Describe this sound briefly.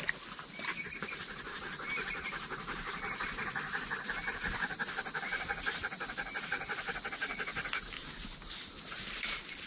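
Steady, high-pitched chorus of insects droning throughout.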